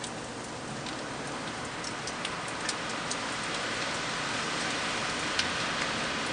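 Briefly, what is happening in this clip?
Blizzard wind hissing through snow-covered trees, with scattered light ticks.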